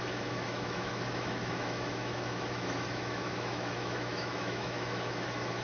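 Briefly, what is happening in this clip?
Reef aquarium's circulation pumps and moving water running steadily: a constant low hum under an even wash of water sound.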